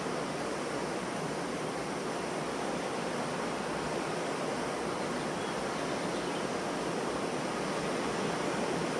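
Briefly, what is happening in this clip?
Ocean surf breaking on a beach, a steady, unbroken wash of waves.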